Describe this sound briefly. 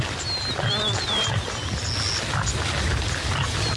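Topi antelope making continuous low grunting.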